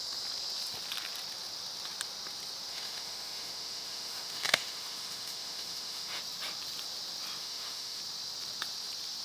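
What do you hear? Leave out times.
Sausages sizzling and spitting over a birch-wood campfire.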